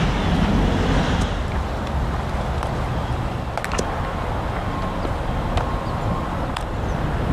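Outdoor wind noise on the microphone with about six sharp cracks scattered through the middle of the stretch: a baseball being struck or caught during practice drills.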